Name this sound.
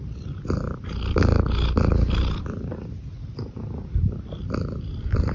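cat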